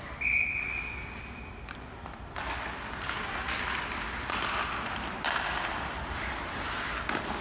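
A referee's whistle blows once, a single steady note lasting about a second and a half. Then comes a rush of ice-hockey play: skates scraping the ice, with a few sharp clacks of sticks and puck.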